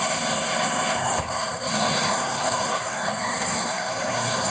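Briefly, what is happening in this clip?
Backpack petrol brush cutter running at high speed while cutting grass, its engine pitch wavering up and down with the load.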